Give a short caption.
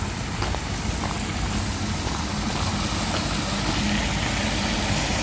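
Murky wastewater from an open sewage ditch rushing and splashing down into a grated inlet shaft choked with rags and toilet paper. A steady rushing that grows louder throughout.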